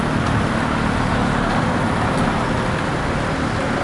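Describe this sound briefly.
Steady road noise of a car being driven, heard from inside the cabin: a low engine and tyre rumble, with a few faint ticks now and then.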